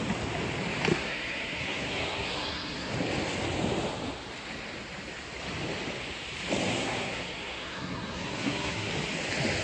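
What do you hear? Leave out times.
Small sea waves breaking and washing up a shingle beach.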